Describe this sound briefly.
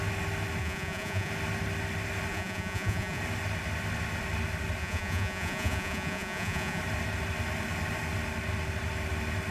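Small propeller aircraft's engine and propeller droning steadily in level cruise, an even hum with no change in pitch, mixed with airflow noise.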